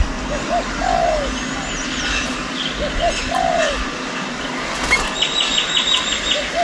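A dove cooing: a short note and then a longer, arching coo, given three times at even spacing. About two-thirds of the way through, a small bird adds a quick run of about seven high ticks.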